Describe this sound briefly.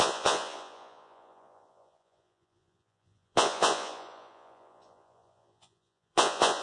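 Smith & Wesson M&P Shield EZ .380 ACP pistol fired in four double taps, eight shots in all.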